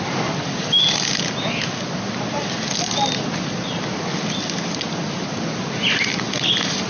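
Galapagos giant tortoise biting and tearing at a bunch of fresh leaves: faint crisp leafy rustles and crunches in three short bouts, about a half, two and a half and five and a half seconds in.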